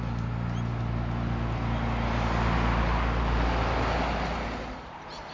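Motor vehicle passing close by on a busy road: a low engine hum and tyre rush build to a peak about three seconds in, then fade away near five seconds.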